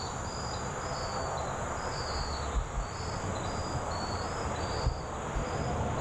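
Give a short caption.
Insects chirping steadily in rapid, even pulses.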